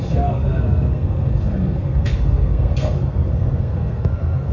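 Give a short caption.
Steady low rumble of a MAX light rail train in the tunnel as it pulls into the underground station and stops.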